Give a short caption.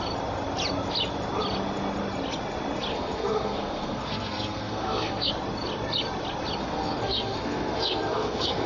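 Outdoor summer ambience of insects chirping.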